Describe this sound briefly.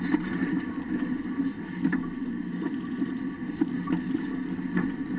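Off-road vehicle driving over rough ground, heard from under the rear axle: a steady drone of engine and drivetrain with a few sharp knocks and rattles from the chassis and suspension.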